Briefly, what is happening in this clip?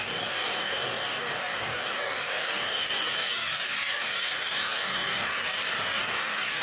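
A departing jet airliner's engines running loudly at close range.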